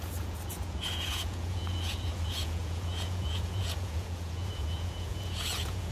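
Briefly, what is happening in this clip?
Axial SCX24 Deadbolt micro crawler's small electric drivetrain whirring steadily as it crawls over rocks.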